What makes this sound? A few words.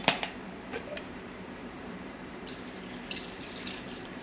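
water pouring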